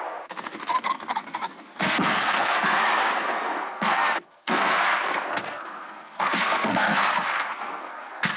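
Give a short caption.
Hunting shotguns firing in a driven shoot, about a dozen shots, some two in quick succession, each dying away, on an old film soundtrack. The guns are killing rabbits and pheasants.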